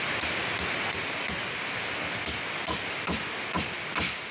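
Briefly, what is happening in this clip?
A blade chopping and knocking on green wooden sticks.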